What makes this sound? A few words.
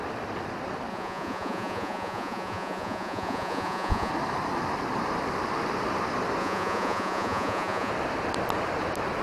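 river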